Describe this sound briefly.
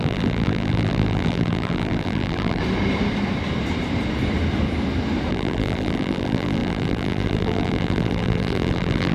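Empty flat wagons of a freight train rolling past: a steady, unbroken noise of steel wheels running on the rails.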